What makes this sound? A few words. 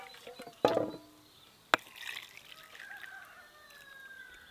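rooster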